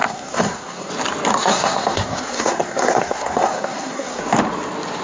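Handling noise: an irregular run of sharp clicks and knocks with rustling in between, loudest in the middle and with one strong knock near the end.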